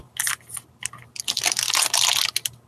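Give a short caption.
Hockey trading cards being handled and flicked through by hand: scattered sharp clicks.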